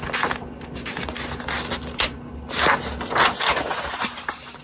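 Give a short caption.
Pages of a paper prayer journal being opened and turned.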